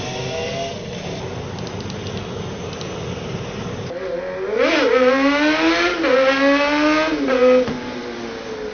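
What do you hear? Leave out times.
Suzuki GSX-R400R four-cylinder 400cc engine heard through video playback.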